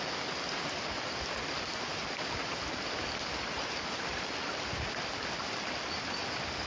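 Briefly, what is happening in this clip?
Steady rain falling, mixed with a shallow rocky stream running over stones, with a few faint ticks along the way.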